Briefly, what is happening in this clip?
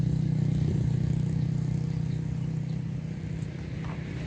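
A motor vehicle's engine passing by with a steady low hum.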